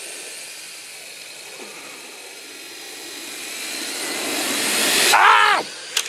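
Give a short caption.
Small quadcopter drone's electric motors and propellers whining steadily in flight, fading as it climbs away and growing louder as it comes back down.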